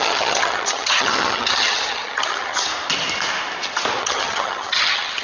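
Table tennis rally: the ball clicks sharply off bats and table again and again, at an irregular pace, over bursts of noise in the hall.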